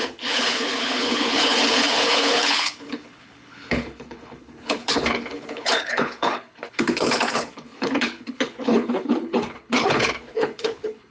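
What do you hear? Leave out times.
Cordless driver backing out a handlebar bolt on a push mower.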